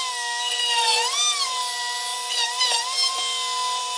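Small rotary tool running as a mini drill press, a steady high whine whose pitch sags briefly a few times as the drill bit is fed into birch plywood and loads the motor.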